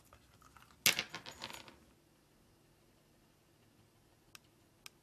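A small hard object dropped onto a ceramic tile floor, hitting with a sharp clatter about a second in and skittering briefly, followed by three faint ticks near the end.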